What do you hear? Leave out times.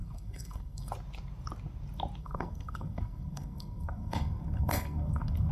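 A small dog gnawing on a hard bone-shaped chew treat: scattered clicks and crunches of teeth on the chew.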